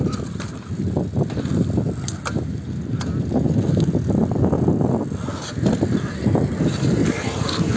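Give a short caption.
Uneven low rumble of a bicycle ride on an asphalt road, with road and air noise on the microphone and a few light clicks and rattles.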